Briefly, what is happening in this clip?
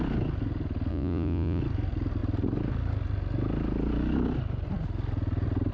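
Off-road motorcycle engine running continuously while being ridden along a trail.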